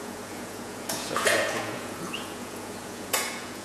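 Koi splashing and slurping at the water surface as they take pieces of mussel from a hand, in a few short, sharp bursts: one about a second in and two more near the end.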